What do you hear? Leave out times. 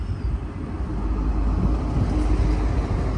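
A diesel train approaching along the line.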